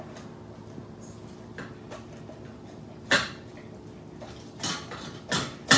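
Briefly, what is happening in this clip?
Standard poodle eating chicken and rice from a stainless steel bowl: faint small ticks of eating.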